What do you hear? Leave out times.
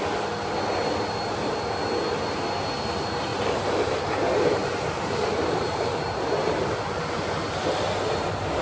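Bosch BGS21X320 bagless canister vacuum cleaner running steadily: a rush of air with a faint high whine as its floor nozzle is worked over a hard floor.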